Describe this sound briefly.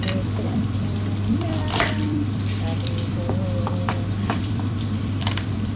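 Kitchen knife knocking on a wooden cutting board while garlic cloves are cut and peeled.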